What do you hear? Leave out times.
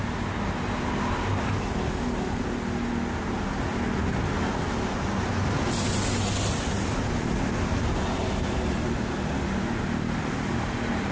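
Steady traffic on a rain-wet multi-lane road: a continuous wash of car and bus engines and tyres.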